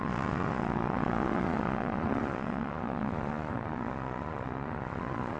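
Yamaha Sniper 155 VVA underbone motorcycle's single-cylinder engine running steadily while riding, under a constant rush of wind and road noise on the microphone.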